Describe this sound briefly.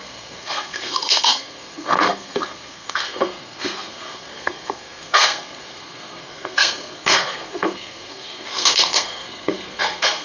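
Spring-loaded desoldering pump (solder sucker) firing its plunger against circuit-board joints, giving sharp clacks about a dozen times at irregular intervals as molten solder is sucked off.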